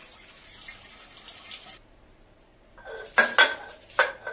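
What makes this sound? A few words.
grinding stone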